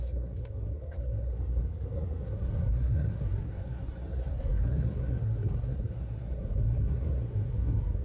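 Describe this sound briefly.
Scania R410 truck's 13-litre inline-six diesel, heard from inside the cab.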